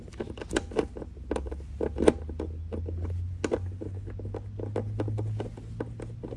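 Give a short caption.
Small screwdriver turning out the screws that hold a diecast model car to its plastic display base. It makes an irregular run of small clicks and scratches of metal on the screw heads and plastic, over a low steady hum.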